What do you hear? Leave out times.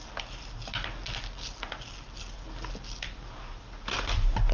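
Hands squeezing and rolling a crumbly chopped-pecan mixture in a bowl, giving irregular crackly rustling and crunching as the crumbs are pressed together.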